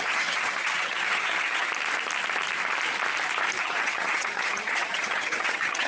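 Applause: many hands clapping together in a dense, steady patter that eases slightly near the end.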